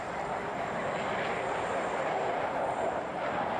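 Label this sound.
jet aircraft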